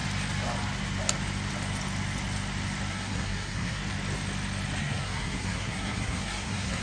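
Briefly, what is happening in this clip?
Steady low hum of outdoor background noise.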